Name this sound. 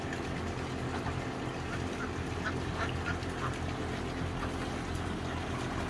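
duck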